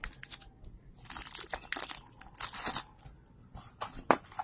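Thin clear plastic bag being torn open and crinkled by hand, irregular crackling rustles coming in stretches with a few sharp clicks.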